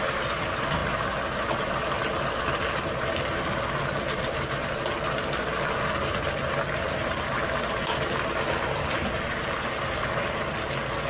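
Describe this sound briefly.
Potatoes and carrots frying in oil in a pot: a steady sizzle with a few sharp pops now and then.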